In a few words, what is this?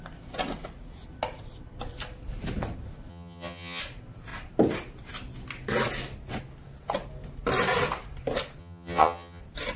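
mortar scraping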